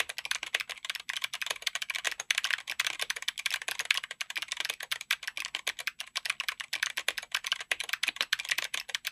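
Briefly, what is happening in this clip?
Steady two-handed typing on a mechanical keyboard fitted with Zeal Clickiez 40g clicky switches, Oshid Amber polycarbonate OSA-profile keycaps, an FR4 plate and a Tofu60 aluminum case: a dense, unbroken stream of keystroke clicks.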